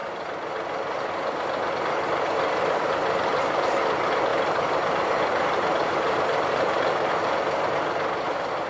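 Diesel engines of the coupled vintage railcars Kiha 702 and Kiha 303 running while the cars stand at the platform: a steady rushing engine noise that swells over the first couple of seconds and falls away near the end.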